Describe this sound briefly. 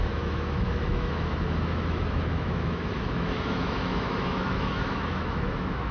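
Car driving on a town street: steady engine and road rumble, with several passing vehicles swishing by.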